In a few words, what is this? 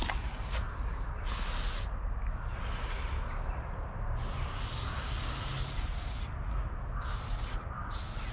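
spray can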